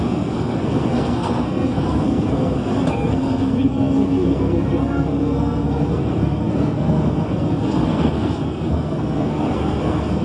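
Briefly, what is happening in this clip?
MTA S79 city bus driving, heard from inside the cabin: steady engine and road noise with a droning tone that slowly rises and falls as the bus speeds up and slows.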